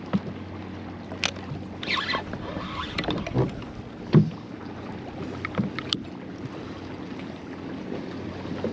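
Choppy water lapping against a fishing kayak's hull, with a low steady hum underneath and a few short knocks and clicks. The loudest is a single thump about four seconds in.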